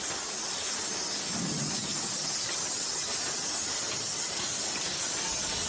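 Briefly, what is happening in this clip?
Automatic linear oil filling and capping machine running, with a steady hiss throughout and scattered sharp clicks and knocks from its moving parts.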